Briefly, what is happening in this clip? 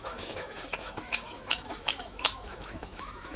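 Close-miked chewing and biting on a bone-in piece of chicken: many wet mouth smacks and sharp clicks.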